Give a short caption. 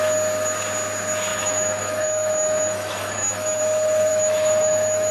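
Dyson DC08 cylinder vacuum cleaner switched on.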